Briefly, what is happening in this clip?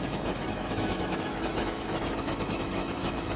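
Ducati 916 (955) L-twin engine running steadily at high revs at motorway speed, its note holding with small shifts in pitch under heavy wind rush on the microphone.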